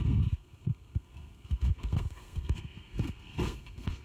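Handling noise from a phone being moved about: a string of irregular soft low thumps with rubbing between them.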